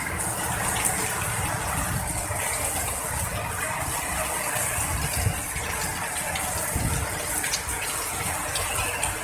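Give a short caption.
Heavy rain pouring steadily, with a low rumble underneath.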